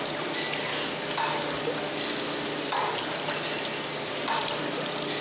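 Thompson surface grinder grinding cast iron straight edge castings under flood coolant: a steady hiss over the machine's hum, with a short louder burst about every second and a half as the reciprocating table carries the work back and forth under the wheel.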